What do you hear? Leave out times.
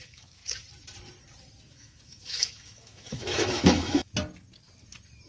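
Thin curd sauce being ladled and poured with a steel ladle, splashing in three bursts, with a few light metal clinks.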